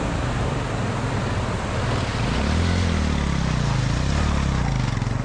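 A motor vehicle engine comes in about two seconds in and revs up and down as it approaches, over the steady rush of a swollen mountain stream.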